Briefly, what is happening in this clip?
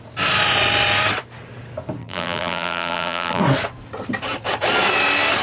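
Woodworking power-drill sounds: a longer drill run early on, a string of knocks as wooden parts are handled.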